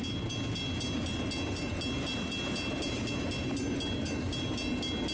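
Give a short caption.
BNSF double-stack intermodal freight train rolling past at speed: a loud, steady rumble and clatter of well-car wheels on the rails.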